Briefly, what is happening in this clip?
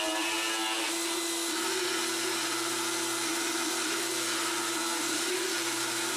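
Motorized equine dental float running with a steady hum while its head grinds against a horse's teeth, filing them down.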